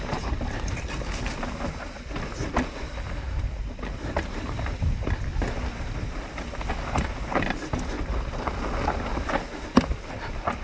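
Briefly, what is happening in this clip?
Mountain bike running down a trail: wind buffeting the microphone and the tyres rolling over dirt, with scattered clicks and knocks from the bike over bumps.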